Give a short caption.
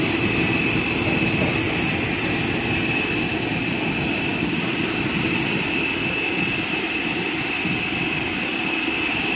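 Steady roar of jet aircraft turbines with a constant high whine over it.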